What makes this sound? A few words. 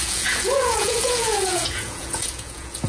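sizzling meat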